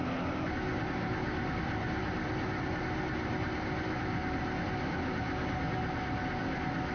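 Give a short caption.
Engine of a mowing machine running steadily, with a hydraulically driven rotary brush cutter spinning as it mows through tall grass and weeds.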